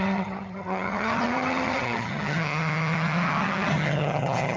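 Rally car engine revving hard as the car approaches and passes close by, its note rising and falling through the gears. It is loudest about three to four seconds in, then the engine note drops sharply as the car goes past.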